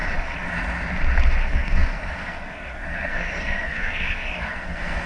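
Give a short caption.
Wind buffeting the microphone of a helmet-mounted camera in a low rumble, over the hiss and scrape of edges sliding on groomed, packed snow, which rises and falls with the turns.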